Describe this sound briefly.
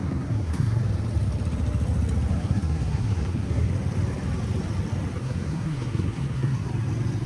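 A convoy of motorbikes and scooters riding past one after another, their small engines running steadily.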